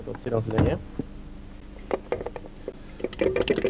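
A plastic colander of cloudberries being handled on a kitchen counter: a few light clicks, then a quick clattering rattle of plastic near the end.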